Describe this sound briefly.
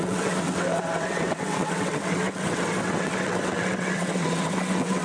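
Tow boat's engine running at a steady pulling speed, a constant drone holding one pitch, with wind noise on the microphone.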